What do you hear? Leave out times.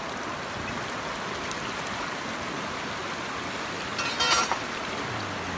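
Mountain creek water running over rocks: a steady rushing hiss.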